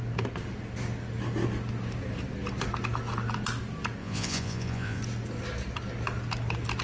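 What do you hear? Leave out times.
Irregular plastic clicks and taps of refill ink cartridges being pressed and snapped back into a DTG printer's print-head carriage.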